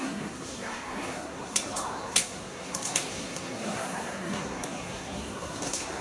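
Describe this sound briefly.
Indistinct voices murmuring and echoing in a large hall.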